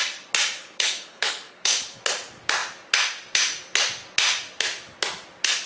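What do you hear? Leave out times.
Steel claw hammer rapidly striking a microwave oven transformer's iron core to knock a part loose.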